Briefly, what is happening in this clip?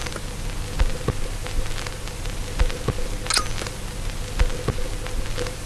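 Irregular soft clicks and ticks over a faint steady hum.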